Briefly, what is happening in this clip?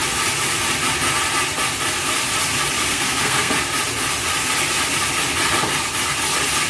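Steady, loud hissing rush of cleaning equipment running inside a vertical tank, with a few faint knocks.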